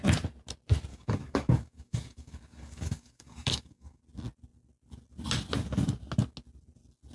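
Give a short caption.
Sheet of origami paper being folded and creased by hand: irregular crisp rustles and short scrapes as the folds are pressed flat.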